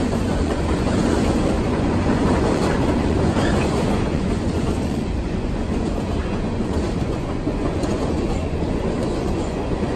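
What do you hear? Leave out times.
Covered grain hopper cars of a long Union Pacific freight train rolling past close by: steel wheels running on the rails in a steady, loud rumble with faint repeated clicking.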